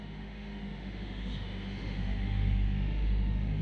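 Low motor-vehicle engine hum, swelling from about two seconds in and easing slightly near the end.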